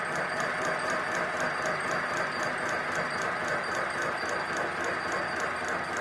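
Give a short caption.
5-inch gauge live-steam model locomotive running on compressed steam with its wheels turning freely: a quick, even chuffing from the cylinders over a steady hiss of steam.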